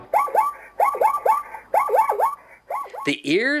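Zebra calling: a quick run of short yelping barks, about four or five a second, each rising and then dropping in pitch. A narrator's voice starts near the end.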